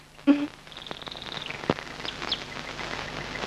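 Small birds chirping faintly, short high chirps and one brief trill, over the steady hiss of an old film soundtrack, with a single click about halfway.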